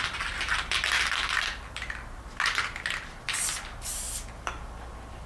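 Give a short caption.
Aerosol can of spray adhesive shaken hard.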